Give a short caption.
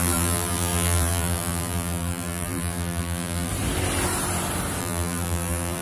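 Street traffic, mostly small motorbikes and scooters with some cars, passing at low speed with engines running steadily. Several vehicles swell louder as they pass close by.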